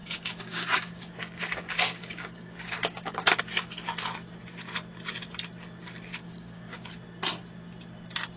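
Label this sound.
metal hardware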